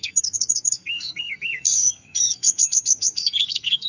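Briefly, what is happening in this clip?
Hill blue flycatcher (tledekan gunung) singing continuously: a long, varied run of high whistled sweeps and fast trills with hardly a pause.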